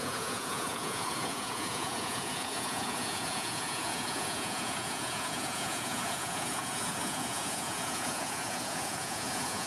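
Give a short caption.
Corn sheller with a blower running: a loud, steady machine noise that holds unchanged throughout.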